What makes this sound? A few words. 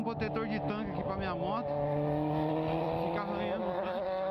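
motorcycle engine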